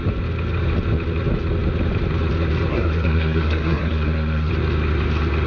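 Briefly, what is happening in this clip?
Suzuki GSX-R750 SRAD's inline-four engine running on the move.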